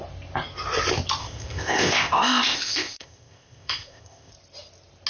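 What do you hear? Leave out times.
Wooden chopsticks and a spoon clinking and scraping against a ceramic bowl of ramen as the noodles and broth are stirred, in short scattered strokes.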